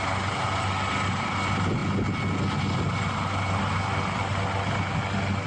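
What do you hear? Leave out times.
Twin-turbine AgustaWestland AW139 air ambulance helicopter running on the ground with its rotors turning: a loud, steady turbine whine over the beat of the rotors.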